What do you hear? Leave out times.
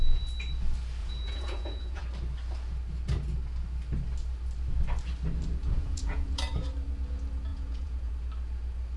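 Handling noise: scattered small clicks and knocks as things are picked up, moved and set down.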